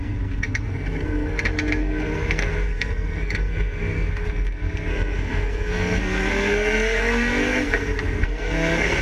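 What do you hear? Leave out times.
Volvo 850 race car's five-cylinder engine at full throttle, heard from inside the stripped cabin: its note climbs in pitch several times and drops back at each gear change, over a steady low rumble.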